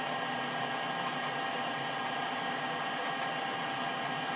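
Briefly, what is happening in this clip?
Metal lathe running steadily, taking a light turning pass of about 15 thou on a bar; an even whine from the machine over the cutting noise.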